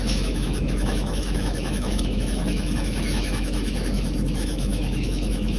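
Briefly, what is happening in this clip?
Pencil shading on paper: a faint, steady scratching of the lead as shadows are laid in, with a couple of light ticks.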